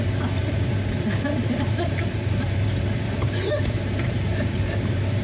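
Wooden spoon stirring risotto in a stainless steel pan, with a few light scrapes and knocks against the metal, over a steady low hum. Some laughter.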